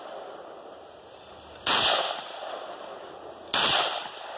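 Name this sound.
rifle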